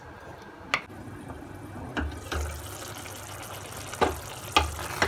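Mutton and raw-mango curry simmering in an open pan: a steady bubbling hiss with a few single pops and plops.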